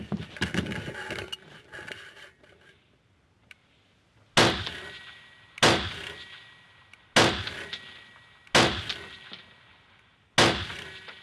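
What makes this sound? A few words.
rifle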